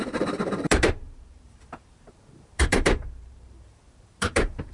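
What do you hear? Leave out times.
Bench chisel being struck to chop out the waste between dovetails in hard wenge: a run of rapid knocks.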